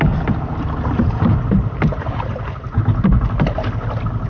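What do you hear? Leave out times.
Water slapping and plunking against the hull of a small boat in irregular knocks.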